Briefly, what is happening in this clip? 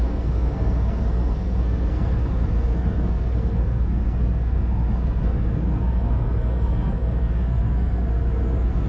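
Semi truck's diesel engine and tyres droning steadily at highway cruising speed while pulling a loaded trailer, heard from inside the cab.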